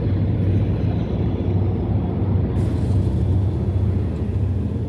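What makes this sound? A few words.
diesel locomotive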